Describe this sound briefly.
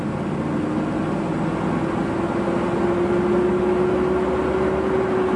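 1977 Chevrolet Corvette's 350 small-block V8 accelerating, heard from inside the cabin over steady road noise.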